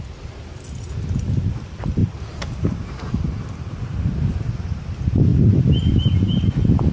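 Rustling, low rumbling handling noise from a handheld camera moving close around a dog on a playground stool, with a few light clicks. Near the end come three short high chirps.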